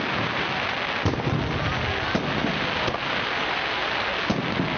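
Aerial firework shells bursting overhead: five sharp bangs at uneven intervals of about a second, over a steady hiss.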